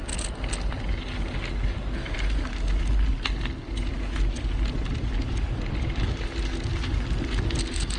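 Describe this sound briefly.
Bicycle ridden along a canal towpath: a steady rumble of tyres and wind on the microphone, with frequent small rattles and clicks.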